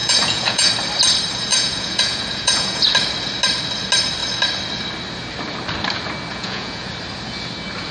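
Hammer striking metal in a steady rhythm, about two blows a second with a ringing tone, ten blows in all, stopping about four and a half seconds in. A steady background hum runs underneath.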